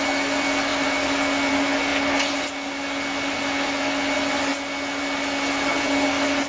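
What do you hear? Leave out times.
TIG welder running as the butterfly screws are welded.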